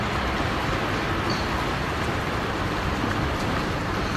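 Steady rain falling, an even hiss with no rhythm.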